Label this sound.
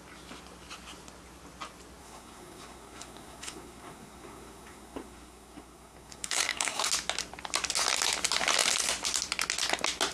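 plastic wrapper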